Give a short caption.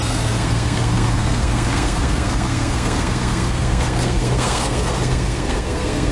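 Steady engine hum with road and wind noise, heard from inside a moving vehicle at cruising speed.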